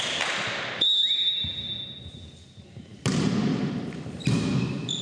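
A referee's whistle blown once about half a second in, one long high tone ringing in the sports hall, the signal for the serve. About four seconds in comes a sharp smack of a volleyball being struck.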